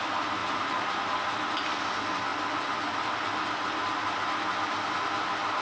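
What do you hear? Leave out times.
Small metalworking lathe running steadily while a steel spindle is given a final polish with one-micron compound.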